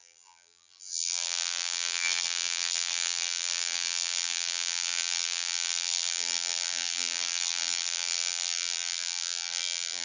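Loud sizzling as wet ground cumin and dried-chilli paste goes into hot oil and onion-tomato masala in a kadai, throwing up steam. It starts suddenly about half a second in and slowly dies down while it is stirred with a ladle.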